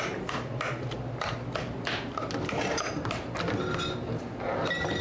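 Metal spoon knocking and scraping rapidly in a stainless steel mixing bowl as it mashes pineapple, about four strokes a second, with short metallic rings from the bowl.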